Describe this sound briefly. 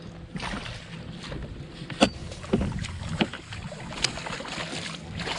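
A hooked bass thrashing and splashing at the surface beside a kayak as it is scooped into a landing net. There are several sharp knocks.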